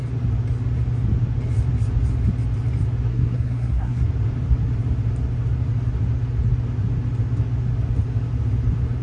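A steady low rumble in the background, with a few faint light ticks about one to two seconds in.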